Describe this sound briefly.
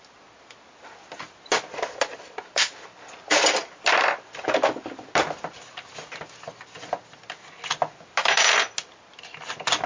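Scattered sharp clicks and metallic clinks of small tools and screws handled against a laptop's metal and plastic chassis during teardown.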